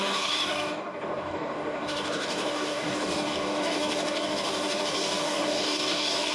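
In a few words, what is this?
wood lathe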